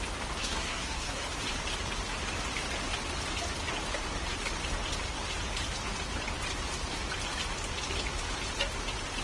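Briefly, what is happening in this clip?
Steady rain falling, a constant hiss made up of many individual drops ticking.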